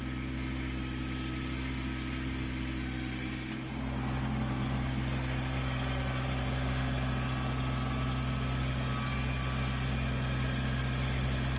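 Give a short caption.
Kubota LX2610 compact tractor's three-cylinder diesel engine running steadily as the tractor works logs with its grapple.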